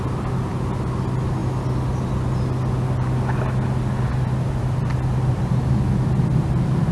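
A steady low motor hum, getting slightly louder near the end.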